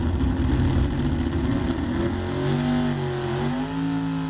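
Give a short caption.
A two-wheel-drive pickup truck's engine running hard in a truck pull. Its pitch rises and dips in waves.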